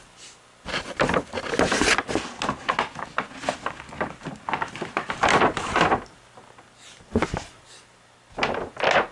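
A paper shopping bag and a cardboard shoebox being handled and lifted out: rustling, scraping and soft knocks in bursts, with a quiet pause about five and a half seconds in before a last burst near the end.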